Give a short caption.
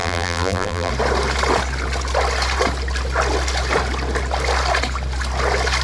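Shin-deep water in an inflatable pool splashing in a steady rhythm as legs march high through it, each step a slosh and slap of water.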